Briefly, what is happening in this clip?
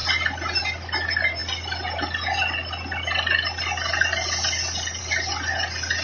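Truck-mounted borewell drilling rig running as it drills, a steady low drone under the splashing of muddy flush water pouring out of the borehole.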